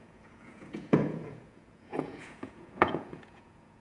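A handful of short, sharp knocks and clatters of a phone circuit board and small parts being handled on a hard workbench. The loudest comes a little over a second in.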